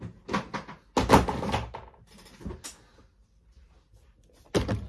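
Handling noise from plastic RC toy van bodies being picked up, moved and set down on a table: a few knocks and clatters, a longer scrape or rustle about a second in, and a sharp knock near the end.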